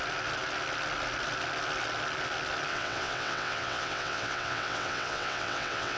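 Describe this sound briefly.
Ultralight trike's engine and propeller running steadily in cruise flight, with a constant rush of wind over the airframe.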